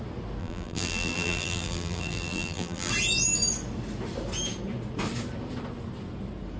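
Scania K320 articulated bus's engine running low and steady in the driver's cab while it creeps in stop-and-go traffic. A hiss starts about half a second in, and a brief high squeal over a hiss around two and a half to three and a half seconds in is the loudest moment, followed by a couple of shorter hisses.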